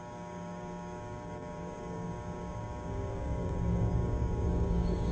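Fluorescent tube light humming and buzzing: a steady electrical drone with many overtones, fading in. A low, dark rumble swells in underneath from about halfway through.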